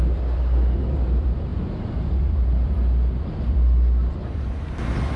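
City street noise: a steady low rumble of traffic.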